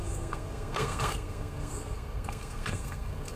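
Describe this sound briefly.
Sharp clicks and knocks from working on a laptop's hinge assembly.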